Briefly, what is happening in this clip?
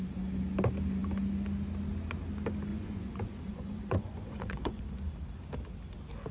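Light clicks and knocks against a clear plastic tub holding a live lobster in shallow water: a few scattered taps.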